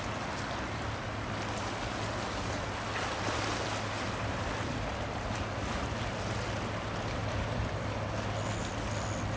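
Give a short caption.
Wind and water noise with a boat's engine running steadily underneath.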